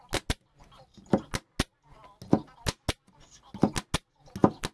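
Parkside PDT 40 D3 pneumatic nailer driving brads into a pine board, firing a rapid series of sharp shots, some in quick pairs, roughly two a second.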